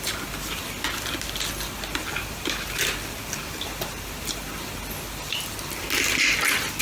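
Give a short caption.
Boiled blue crabs being eaten by hand: scattered cracks and clicks of shell being broken and chewed.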